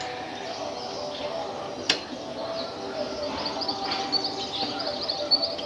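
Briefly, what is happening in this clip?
Small birds chirping busily and continuously in the background.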